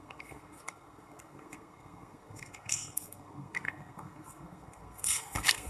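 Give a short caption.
Plastic Lego bricks clicking and clattering as hands pick up pieces and press them onto a baseplate: a few separate sharp clicks.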